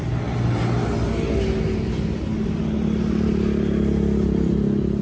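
A motor vehicle passing on the road, its engine growing louder to a peak about three and a half seconds in and then fading.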